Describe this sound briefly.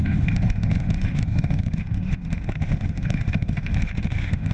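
Mountain bike riding down a rough stony track.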